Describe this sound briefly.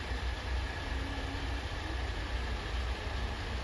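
Heavy engines running with a steady low rumble, and a faint steady high whine over it.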